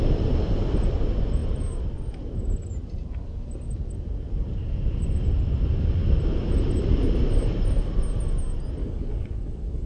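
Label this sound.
wind noise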